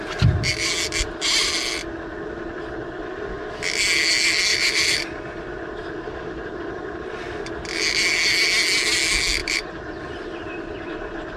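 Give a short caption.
Fishing reel cranked in four short bursts of whirring, as a fish is worked in on light tackle, over a steady low hum.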